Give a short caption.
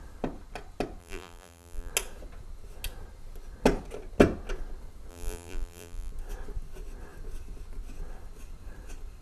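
Screwdriver working the screws of an old round dial thermostat: scattered small clicks, taps and scrapes of the tool against screws and plastic.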